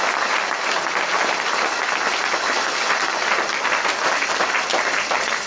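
Arena audience applauding a won point, a dense patter of many hands clapping that thins out and dies away near the end.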